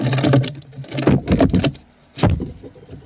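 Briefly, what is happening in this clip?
Homemade chipboard mortar jig scraped and knocked against a concrete block.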